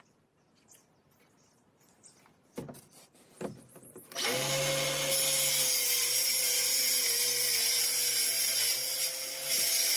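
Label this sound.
circular saw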